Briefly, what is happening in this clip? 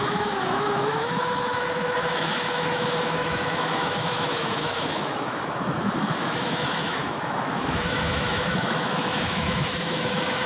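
Battery-electric RC hovercraft's motors and propellers running: a steady whine with rushing air.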